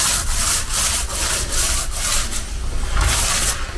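A small paint roller being worked back and forth over a mortar shower floor, spreading wet liquid waterproofing membrane (Laticrete Hydro Ban XP). It makes a quick run of rubbing strokes, about three a second, with a longer stroke near the end.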